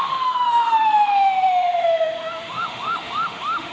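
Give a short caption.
Fire department ambulance siren sounding.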